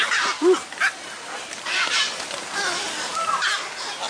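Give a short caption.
A flock of storks crowding and flapping around a keeper at feeding time.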